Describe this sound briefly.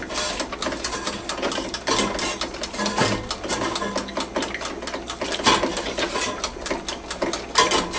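Toaster oven's dial timer ticking rapidly and evenly as it counts down. A few louder knocks come as slices of toast are turned over on the wire rack.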